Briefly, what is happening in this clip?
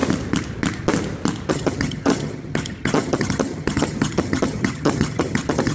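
A 100-shot firework cake firing.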